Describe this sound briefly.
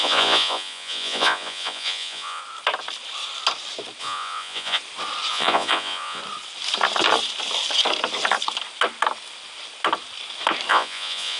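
Irregular sharp clicks and knocks with rustling between them, as of fishing gear being handled and packed away.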